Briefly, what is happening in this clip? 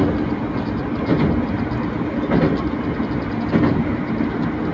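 A JR Hokkaido local diesel railcar running at speed, heard from inside the passenger cabin: a steady rumble of wheels and engine with irregular clacks as the wheels pass over rail joints.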